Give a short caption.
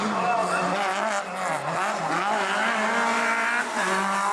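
Alpine A110 rally car's four-cylinder engine revved hard and lifted off again and again through a tight slalom.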